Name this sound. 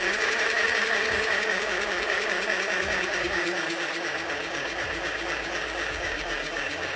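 toy mixer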